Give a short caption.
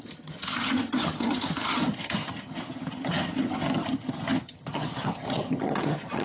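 Plastic wrap and tape crinkling as they are cut with scissors and pulled away.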